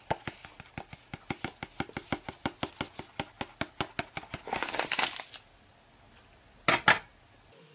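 An opened hot-cocoa sachet being tapped rapidly, about six taps a second, to shake the powder out into a drinking glass, followed by a brief crinkly rustle of the packet. Two sharp knocks come near the end.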